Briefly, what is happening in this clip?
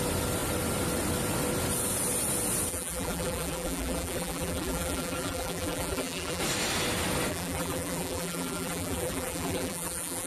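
Automatic powder coating booth running: a steady, loud noise from the booth's extraction and spray equipment, with a constant hum tone.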